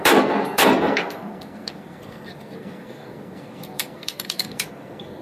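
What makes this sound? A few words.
pistol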